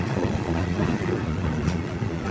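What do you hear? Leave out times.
Freight train of tank wagons rolling past: a steady rumble of steel wheels on rail, with scattered clacks as the wheels run over rail joints.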